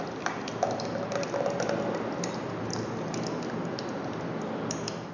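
Cooked raw mango pieces in thick sugar syrup being poured from a bowl into a plastic blender jug: a steady pouring and splashing with small clicks and plops, fading out near the end.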